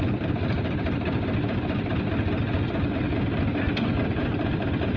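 Tractor diesel engines idling together in a steady rumble, with one sharp clack about four seconds in.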